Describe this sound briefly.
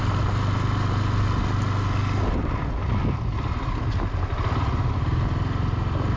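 Honda CB 250F Twister motorcycle's single-cylinder engine running steadily while riding.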